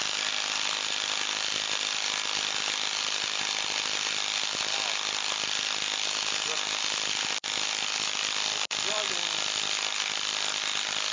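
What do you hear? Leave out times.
Milwaukee M12 Stubby 1/2-inch cordless impact wrench hammering continuously as it drives a 10-inch lag screw into a wooden log round.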